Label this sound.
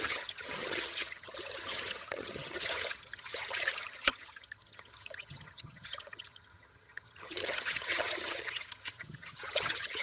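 water splashing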